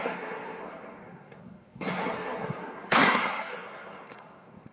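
Three shotgun shots from a clay-shooting range: one at the start, one about two seconds in, and the loudest and sharpest about three seconds in. Each trails off in a long echo.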